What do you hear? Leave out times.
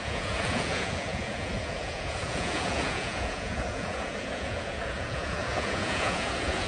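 Small waves breaking and washing up a sandy shore in a steady wash of surf, with wind rumbling on the microphone.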